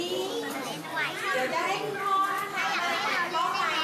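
Young girls' voices, high-pitched and close, talking over one another without pause.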